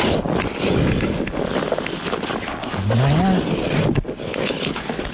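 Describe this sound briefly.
Snow shovel with a plastic blade digging and scraping packed, granular snow from under a car stuck in snow: repeated crunching scoops and scrapes with a few sharp knocks.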